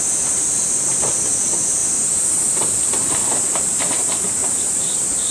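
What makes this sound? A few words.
insects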